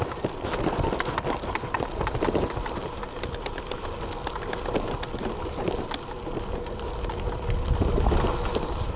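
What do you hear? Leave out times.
Bicycle riding over a rough gravel track: tyres crunching on loose stones and the bike rattling, with many irregular knocks and clatters.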